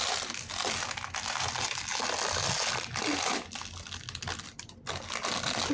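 Crinkly pink wrapper of an L.O.L. Surprise doll crackling and tearing as fingers pick it open, with a short lull about four and a half seconds in.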